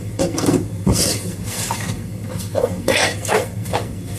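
Several short knocks and scrapes as a spoon and a plastic mixing bowl are handled, loudest twice about three seconds in, over a steady low hum.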